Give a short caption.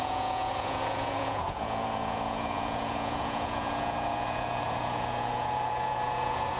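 Historic touring race car's engine heard from inside the cabin, at full throttle along a straight. The pitch climbs slowly through the gears.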